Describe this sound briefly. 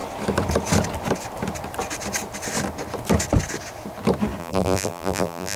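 Irregular light clicks and knocks.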